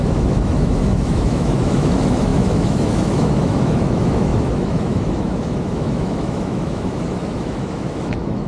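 Sea surf rushing against a rocky breakwater, with wind buffeting the microphone. The rush swells about two and a half seconds in and then slowly eases off.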